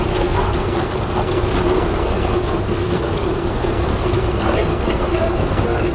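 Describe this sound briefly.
Tour boat's engine running with a steady drone.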